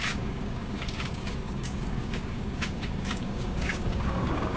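Scattered light clinks and clacks of ceramic ramen bowls and chopsticks knocking on a metal tray as it is carried and handed over, over a low steady rumble.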